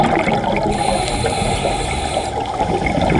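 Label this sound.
underwater ambience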